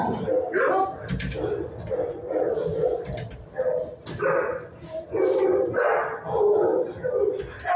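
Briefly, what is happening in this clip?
Shelter dogs barking over and over, in quick runs of several barks with short pauses between them.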